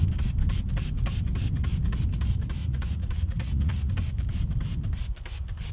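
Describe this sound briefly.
Hand trigger spray bottle pumped rapidly.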